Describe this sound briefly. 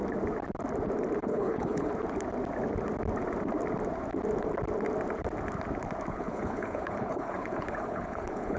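Underwater ambience over a coral reef, heard through the camera's waterproof housing: a steady, muffled rushing with many scattered sharp clicks and crackles.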